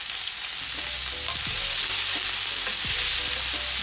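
Diced onion sizzling in hot olive oil in a frying pan, stirred with a wooden spatula that knocks against the pan a few times.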